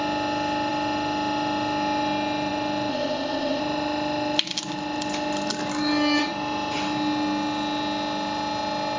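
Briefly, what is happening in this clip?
Hydraulic press running with a steady hum.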